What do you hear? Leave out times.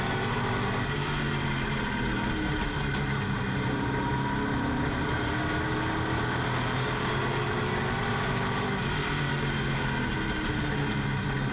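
Pro Truck race engine heard loud from inside the cab at racing speed.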